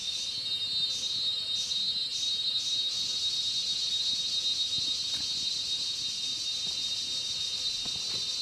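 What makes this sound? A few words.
cicada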